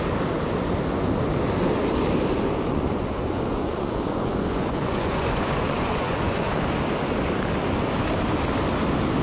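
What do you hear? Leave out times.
Ocean surf breaking and washing up over a stony beach, swelling and easing with each incoming wave, with wind noise on the microphone.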